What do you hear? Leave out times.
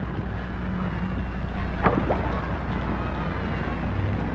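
Steady wash of water and wind noise as a dolphin swims through its pool.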